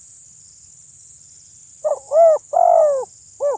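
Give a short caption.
Spotted dove cooing.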